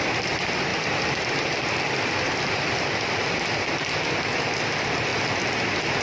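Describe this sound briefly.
Steady rain falling, an even hiss with many close single drops heard as small ticks.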